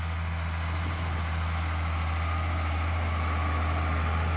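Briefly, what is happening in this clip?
Ford 7810 III's 6.6-litre six-cylinder diesel engine running steadily under load, pulling a disc harrow through the field.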